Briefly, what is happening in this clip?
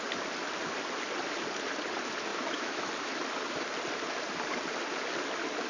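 Small rocky stream running over stones in little cascades.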